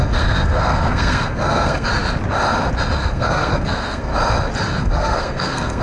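Mountain-bike racer panting hard in a steady rhythm, about two breaths a second, the breathing of a rider deep into a long downhill enduro race, over a steady low rumble.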